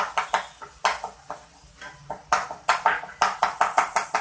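Spatula stirring and scraping frying onion paste in a non-stick kadai: quick strokes about six a second, in two runs with a short pause just before halfway.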